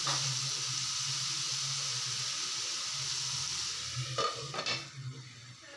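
Shredded vegetables sizzling in hot oil in a nonstick pan, a steady frying hiss with a low hum beneath it. Near the end come two sharp clacks as a glass lid is set on the pan, and the sizzle drops away under the lid.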